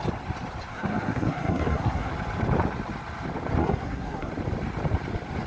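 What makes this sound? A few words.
tracked carrier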